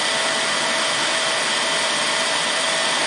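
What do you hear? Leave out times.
Electric heat gun running steadily.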